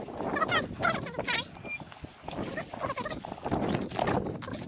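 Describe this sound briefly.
A dog barking repeatedly, many short calls in quick succession, mixed with sharp knocks of a trials bike's tyres landing on asphalt.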